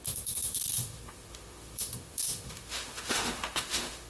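Socket ratchet clicking in quick runs as it turns the forcing screw of a pulley puller against a tight water pump pulley, with a rougher metal scrape about three seconds in.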